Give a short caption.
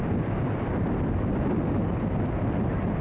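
Hurricane wind blasting the camcorder microphone, a loud, low, continuous rush mixed with heavy surf breaking against a seawall.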